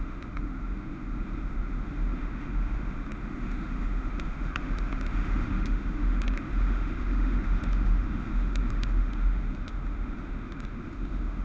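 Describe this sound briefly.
Adventure motorcycle being ridden, its engine running under steady wind noise.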